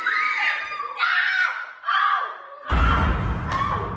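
Children screaming and squealing in high, gliding cries of excitement. About three seconds in, a sudden loud, low rumbling noise starts and runs on.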